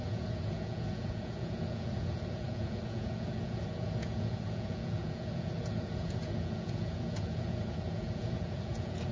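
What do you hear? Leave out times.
Steady low machine hum with a few faint clicks and taps.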